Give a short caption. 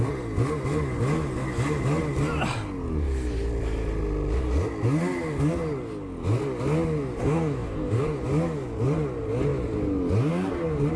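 Ski-Doo snowmobile's two-stroke engine under hard, changing throttle.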